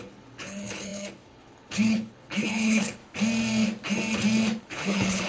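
Two hobby RC servos whirring in short, start-stop bursts, about seven of them, as they swing the PVC fountain nozzle back and forth on two axes. A sharp click comes just before the end.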